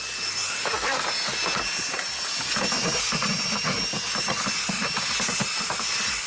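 Shark WandVac cordless handheld vacuum running with a steady high whine and rushing air, with many small clicks and rattles as it sucks crumbs and food scraps off a refrigerator drawer liner.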